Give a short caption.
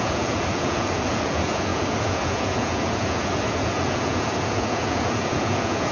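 Steady rain, a dense even hiss that does not change, with no separate drops or thunder standing out.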